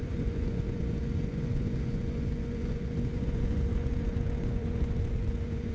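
Suzuki Katana 600 inline-four motorcycle cruising at freeway speed, heard through a helmet microphone: heavy wind rumble with a steady engine note that holds one pitch.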